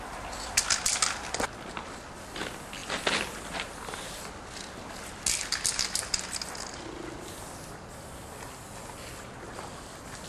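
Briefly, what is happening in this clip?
Aerosol spray-paint cans being shaken, the mixing ball rattling fast inside the can, in three short bursts.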